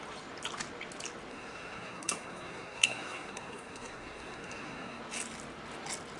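Close-miked eating sounds: scattered soft clicks and wet mouth noises over a steady faint hiss, with a bite into a fried seaweed roll (gimmari) coated in jjajang sauce near the end.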